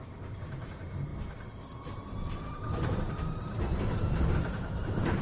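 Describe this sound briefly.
MAN Lion's City Hybrid bus heard from inside, on the move: the electric drive's whine rises slowly in pitch as the bus gathers speed.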